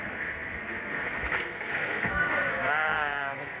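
Steady rush of river water around a raft on a rain-swollen river. There is a drawn-out call with a wavering pitch about two and a half seconds in, and a short exclamation near the end.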